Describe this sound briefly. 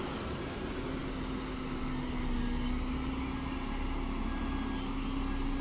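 LiuGong single-drum road roller's diesel engine running steadily as the machine drives over a dirt road bed.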